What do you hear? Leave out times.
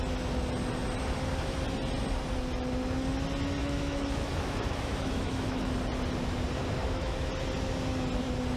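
Honda CBR sportbike's inline-four engine accelerating hard through the gears.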